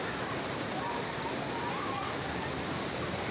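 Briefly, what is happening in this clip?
River water rushing steadily over a low weir, with faint, distant voices of people in the water.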